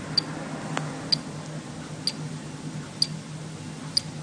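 Teledyne Benthos underwater acoustic beacon (black box pinger) pinging in air, switched on by a beacon tester that simulates immersion in seawater: short, high ticks about once a second, five in all, over a low steady hum.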